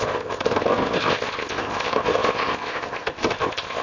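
Spoon stirring carambola juice with ice in a plastic pitcher: liquid sloshing, with irregular small knocks and clinks from the ice and spoon.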